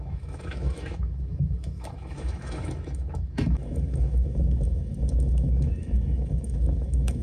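Wood fire crackling under a cooking pot, with scattered ticks and a sharp pop about three seconds in, over a low steady rumble.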